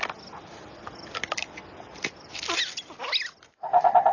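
Insects droning at a steady high pitch, with scattered clicks and a few rising and falling chirps; the drone cuts off about three-quarters of the way in, and a short buzzy tone follows.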